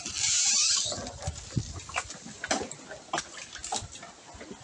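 Leafy branches brushing and scraping against a small wooden boat as it is poled through flooded trees: a brief loud rustle about half a second in, then scattered light knocks and clicks of wood.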